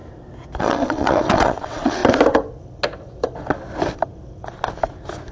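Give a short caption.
A fork knocking and scraping noodles out of a frying pan onto a ceramic plate.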